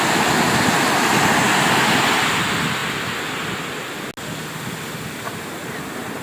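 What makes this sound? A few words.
ocean waves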